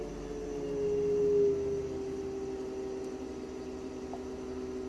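Cummins diesel engine of a Trackmobile railcar mover running at idle, dropping back from its raised regeneration idle of about 1000 rpm to about 900 rpm as the DPF regeneration is stopped. It is briefly louder about one and a half seconds in, then runs steadily.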